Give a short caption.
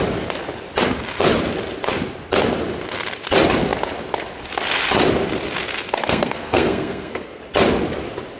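A consumer fireworks cake.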